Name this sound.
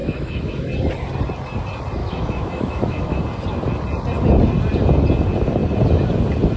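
traffic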